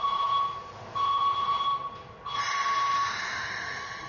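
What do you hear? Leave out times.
Train sounds at a station platform.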